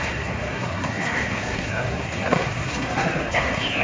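Macaques calling: a few short high squeaks and a falling call near the end, over a steady low outdoor rumble.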